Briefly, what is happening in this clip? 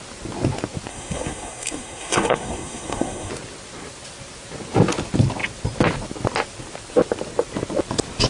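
Scattered light metallic clicks and taps from small aluminium engine parts being handled and fitted: the cylinder of a miniature V-twin model engine going onto its crankcase and its small screws being set with a hex key.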